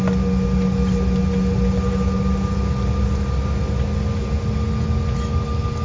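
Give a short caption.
Jet airliner's engines heard inside the passenger cabin while taxiing: a steady low rumble with a constant hum.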